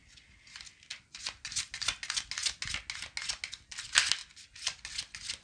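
A deck of tarot cards being shuffled in the hands: a quick run of crisp card snaps and flicks, several a second, starting about half a second in, with one louder snap a little past the middle.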